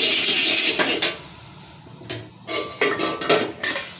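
Steel spoon scraping and stirring around a metal cooking pot (bhagona) on the burner as the last of the water dries off before oil goes in. A quick, loud run of scrapes comes in about the first second, then a few separate scrapes and taps.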